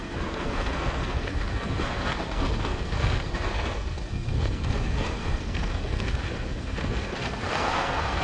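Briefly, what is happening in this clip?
Wind rushing over the microphone during a fast ski descent, with skis hissing and scraping on groomed snow.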